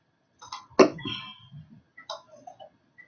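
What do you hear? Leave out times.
Irregular clicks and taps from a computer keyboard and mouse in use, with three louder knocks spread through.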